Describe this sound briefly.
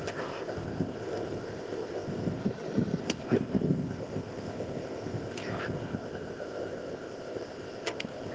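Steady low rush of a portable gas stove's burner under a pan of cooking curry, with a metal ladle clinking and scraping against the pan several times as the curry is stirred.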